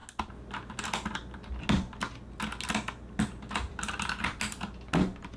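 Typing on a Corsair K70 LUX mechanical keyboard with Cherry MX Blue clicky switches: a fast, irregular run of key clicks.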